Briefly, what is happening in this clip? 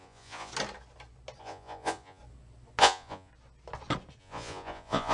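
Hard plastic score-and-cut board being opened up and set down flat: a series of separate clicks, knocks and clatters of plastic.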